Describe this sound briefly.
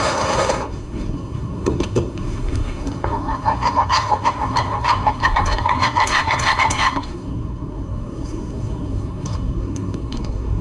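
Wire whisk beating a cocoa-milk mixture in a small metal saucepan.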